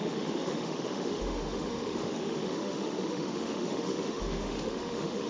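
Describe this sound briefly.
Steady rush of river water pouring through the bridge's broken sluice shutters.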